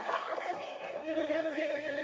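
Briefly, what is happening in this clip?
Lively conversation between several people, with some laughter.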